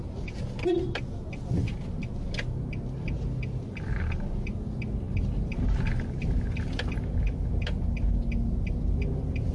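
Car engine running low with road rumble, heard from inside the car as it rolls slowly, with a steady ticking at about three ticks a second. A short loud tone sounds once about half a second in.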